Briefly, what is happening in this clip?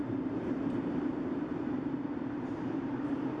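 A tram arriving through a tunnel into an underground station: a loud, steady running rumble that echoes off the tunnel walls.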